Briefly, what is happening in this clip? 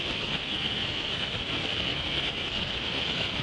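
Loud, steady rush of a mountain creek's white water cascading over rocks at a small waterfall, with slight shifts in tone a few times.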